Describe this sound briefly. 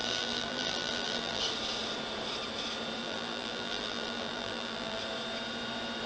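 Small motor and propeller of an FPV model aircraft running steadily in flight, picked up by its onboard camera microphone: a constant whine of held tones over a steady rush of air.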